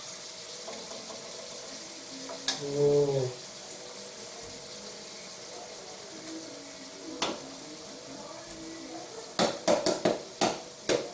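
Pork mince sizzling in a steel wok with tomato sauce, a steady hiss over a faint hum. Near the end comes a quick run of sharp clicks and knocks, about four a second.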